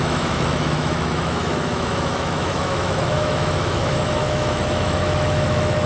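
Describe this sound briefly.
BelAZ 75710 diesel-electric mining dump truck, powered by twin MTU 16-cylinder diesels, driving past with a steady low drone.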